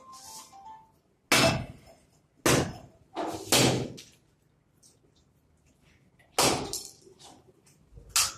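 A series of sharp, loud cracking knocks at uneven intervals, about six strong ones: a coconut being struck against a hard floor to break it open as a ritual offering.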